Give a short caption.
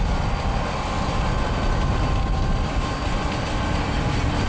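Fendt tractor pulling a White corn planter through a field.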